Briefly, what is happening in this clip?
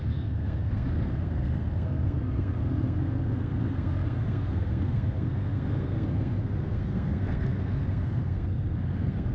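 Steady, loud rumble of a moving motor vehicle with wind buffeting the microphone, as heard while riding along a street.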